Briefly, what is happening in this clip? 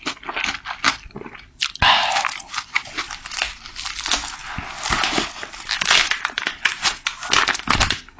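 Close-miked eating: a person biting and chewing crunchy food.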